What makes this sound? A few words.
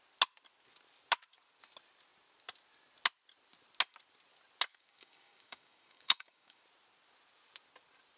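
hatchet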